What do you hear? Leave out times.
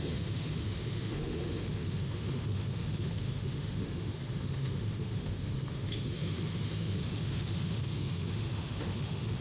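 Batter-coated tempe gembus slices deep-frying in a wok of hot oil.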